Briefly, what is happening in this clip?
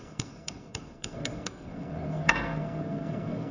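A steel hammer tapping rapidly and lightly, metal on metal, to drive a copper PEX crimp ring and vinyl air hose onto a brass air fitting.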